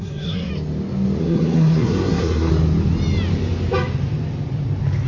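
Siamese kitten mewing three times, short high-pitched cries that fall in pitch, about three seconds apart. Under them runs the steady low hum of a vehicle engine, louder in the middle.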